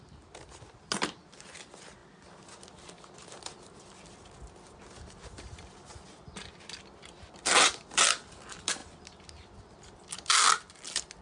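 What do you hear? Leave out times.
Corrugated cardboard being folded and handled by hand.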